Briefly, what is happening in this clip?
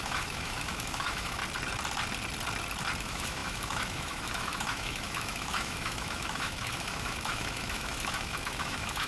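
Hand-cranked Pathescope Baby 9.5 mm cine projector from about 1930 running, its film-advance mechanism giving a fast, steady mechanical clatter.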